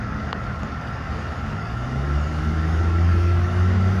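Engine of a 2015 International TerraStar ambulance running, its pitch and level rising about two seconds in and then holding higher, as if it is being revved up to pull out. There is a single sharp click about half a second in.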